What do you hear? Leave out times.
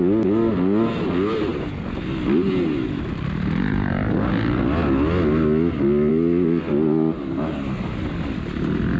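Onboard sound of a motocross bike's engine at race pace, its pitch climbing and dropping again and again as the rider accelerates, shifts and rolls off between the corners and jumps.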